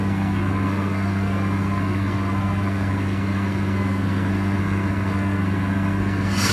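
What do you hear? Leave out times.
Caterpillar 345 excavator's diesel engine running with a steady, even drone while the operator works a pipe grapple.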